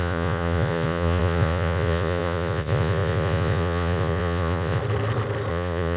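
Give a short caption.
Motorcycle engine running steadily at road speed, heard from on board.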